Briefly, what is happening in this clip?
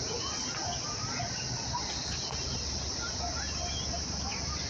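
A steady high insect drone in the surrounding scrub, with faint scattered crackles of footsteps in dry leaf litter.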